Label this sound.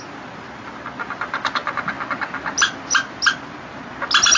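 camel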